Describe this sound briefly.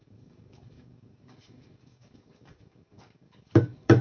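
Hammer blows on a metal rod, driving a mixer grinder's coupler down onto the motor shaft.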